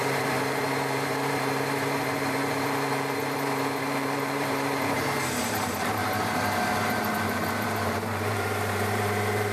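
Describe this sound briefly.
Tojeiro Jaguar's Jaguar XK straight-six racing engine, heard from the open cockpit, running hard under load, its pitch stepping down at each gear change.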